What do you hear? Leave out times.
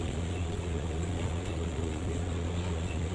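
Fishing boat's engine running with a steady low drone, with scattered knocks and clatter over it.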